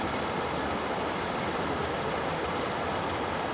sound of the river
Zoom H2n MS+XY +Spatial audio
Puli Township, 水上巷